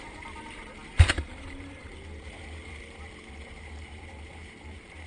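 Water pouring out of a swamped jet ski's hull and exhaust outlet and splashing into shallow water as the ski is tipped up to drain after sinking. A single sharp knock about a second in.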